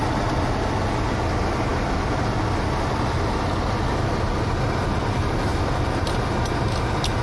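Car driving slowly over a snow-covered road, heard from inside the cabin: a steady low rumble of engine and tyres, with a few faint ticks near the end.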